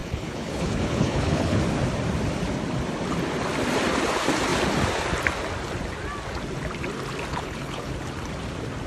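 Ocean surf and wind at a rocky shore, a steady rushing wash that swells louder around three and a half to four and a half seconds in as a wave breaks, with wind buffeting the microphone.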